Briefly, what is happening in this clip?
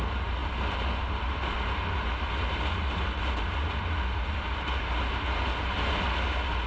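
Motorcycle riding at a steady speed: the engine runs at constant revs under a heavy low rumble of wind and road noise.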